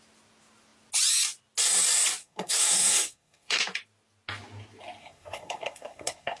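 A small power tool run in three short bursts of about half a second each, then a sharp click and a run of small irregular clicks and taps.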